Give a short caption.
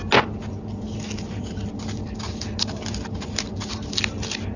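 Metal dolma corer scraping out the hard core of a peeled raw quince: faint scrapes and small clicks.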